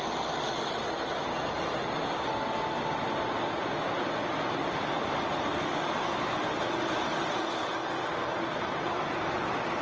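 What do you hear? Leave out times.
Electric trains running along a station platform.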